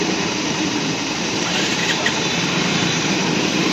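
Passenger train coaches rolling past close by: a steady rumble of wheels on the rails.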